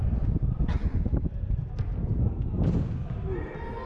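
Running footsteps and impacts of a parkour runner taking a run-up and jumping at a wall for an arm jump (cat leap): three sharp thuds about a second apart over a heavy low rumble from the moving GoPro.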